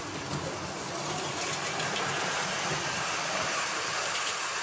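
Kayak hull running down a metal roller launch chute: a steady rumble with a light rattle from the rollers.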